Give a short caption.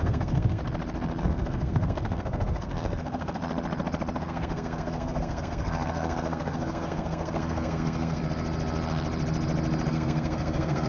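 Robinson R66 Turbine helicopter with a Rolls-Royce RR300 turboshaft, hovering low and setting down on its skids, its two-blade main rotor and turbine running steadily.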